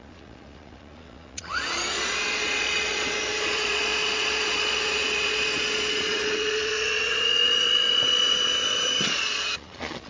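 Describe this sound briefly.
A small 12-volt electric air pump, powered from the truck's cigarette lighter, inflating an air-mattress chamber.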